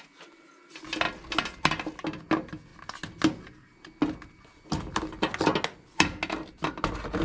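Plastic Philips HD9318/21 electric kettle and its power base being handled: after about a second and a half, a quick run of clicks, knocks and rattles as the cord is pulled out from the base and the kettle is set down on it.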